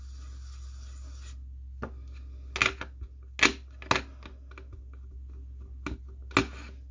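A small pad rubbed briskly over cardstock to clean the grease off it, a soft scratchy rubbing lasting about two seconds. A clear acrylic stamp block then knocks against an ink pad as it is inked, about five sharp clicks and taps spread over the next few seconds, over a steady low hum.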